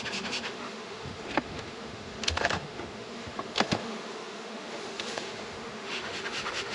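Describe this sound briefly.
Honey bees humming steadily around an open hive.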